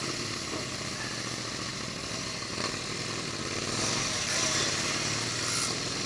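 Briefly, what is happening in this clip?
Motorcycle engine running at low revs while the bike rolls slowly, its note rising and falling gently with small throttle changes.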